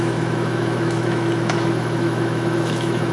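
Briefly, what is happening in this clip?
Melted butter and pan juices spooned from a frying pan over a bowl of venison and vegetables: faint wet drips and a few light clicks of the plastic serving spoon, over a steady low hum.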